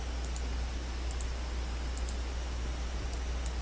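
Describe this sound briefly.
Computer mouse clicking: scattered light clicks, some in quick pairs, over a steady low electrical hum.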